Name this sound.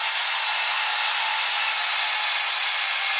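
miter saw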